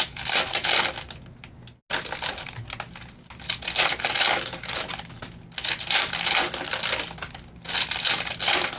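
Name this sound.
card pack wrapper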